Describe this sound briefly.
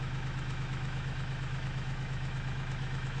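Compact tractor engine idling steadily.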